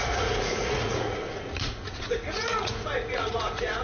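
Trading cards being handled and slid off a hand-held stack, with a sharp click about two seconds in and a few softer ticks, over a low steady hum.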